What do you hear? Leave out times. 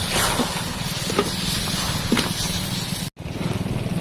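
Hot wok sizzling and hissing as water is poured over pieces of fried fish, with a few light clicks of a metal ladle against the pan over a steady low hum.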